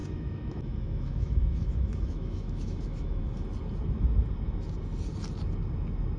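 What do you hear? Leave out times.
Steady low room rumble with a few faint rustles and light clicks as nitrile-gloved fingers handle a small plastic wiring connector and a crimped wire terminal.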